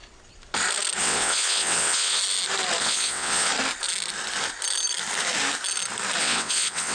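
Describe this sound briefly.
Hand blender grinding a bucketful of eggshells, a dense crunching, clattering crackle of shell fragments against the blade and the plastic bucket.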